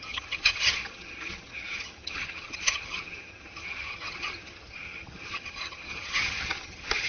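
Irregular crunching and scraping of a climber's boots and tools biting into snow, over a steady hiss.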